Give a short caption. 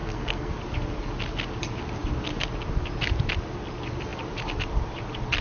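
Fox squirrel cracking and chewing seeds close to the microphone: a run of irregular sharp clicks and crunches.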